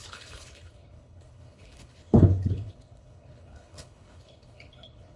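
Fermented blackberry liquid pouring through a sieve, trailing off within the first second into faint drips. About two seconds in there is a brief, loud, low sound that falls in pitch.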